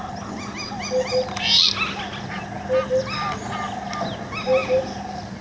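Birds calling: one repeats the same short phrase about every two seconds, a low double hoot with a quavering trill, while other birds chirp higher. A brief hiss about one and a half seconds in is the loudest sound.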